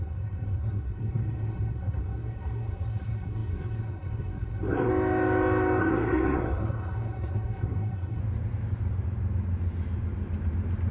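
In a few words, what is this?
train horn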